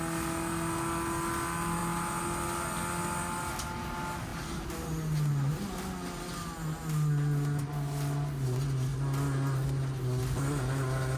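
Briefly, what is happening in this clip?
Car engine running under load through the gears.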